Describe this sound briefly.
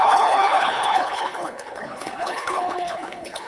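A basketball bouncing on the hard court floor during play, with players and coaches shouting, the sound echoing in a large sports hall.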